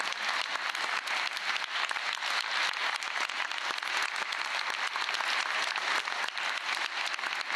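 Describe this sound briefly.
Audience applause.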